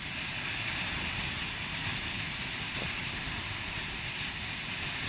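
Gas-fed training fire burning steadily on a pressure-vessel prop, a dense rushing noise with deep rumble, mixed with the hiss of a firefighting hose's water spray.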